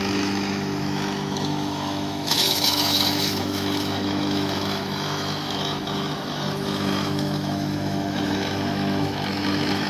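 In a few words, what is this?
lawn mower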